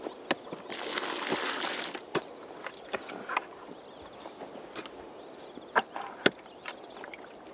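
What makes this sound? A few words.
pouring water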